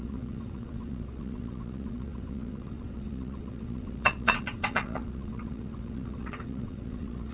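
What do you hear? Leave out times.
A steady low hum throughout.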